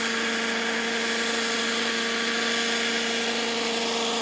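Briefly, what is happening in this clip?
Small engine and rotor of a radio-controlled Eurocopter EC120B model helicopter running at a steady, high pitch as it hovers low.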